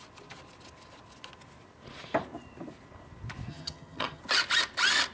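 Hand work with a flathead screwdriver on the worm-gear hose clamps of a turbo intercooler's rubber couplers. A sharp click comes about two seconds in, then scattered clicks and scraping, rubbing noises that are loudest near the end.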